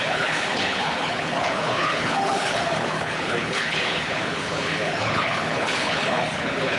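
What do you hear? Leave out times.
Busy rink ambience during an ice hockey game: scattered voices and shouts from the crowd over a steady wash of noise, with a few sharp knocks of sticks and puck.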